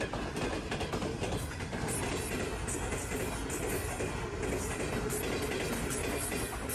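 A Pakistan Railways express train's passenger coaches passing at speed at close range: a loud, steady rush of noise with the rapid clatter of wheels over the rail joints.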